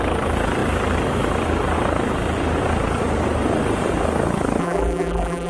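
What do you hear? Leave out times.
Several Airbus EC135 and H145 police helicopters hovering and landing close by, one EC135 setting down on its skids: a loud, steady mass of rotor and turbine noise with a fast low rotor beat and a thin high whine above it.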